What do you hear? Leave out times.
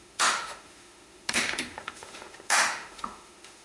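Plastic quick-release bar clamps being undone from a glued wooden canoe hull and set down on a wooden workbench: four sharp clacks.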